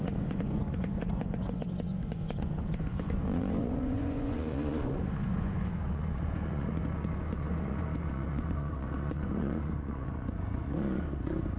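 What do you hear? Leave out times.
Dirt bike engine under way, revving up through the gears: the note climbs several times and drops back at each shift.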